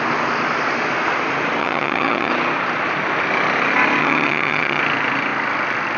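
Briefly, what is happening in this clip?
Road traffic: cars and motorbikes passing, a steady wash of engine and tyre noise with engine hum rising and falling.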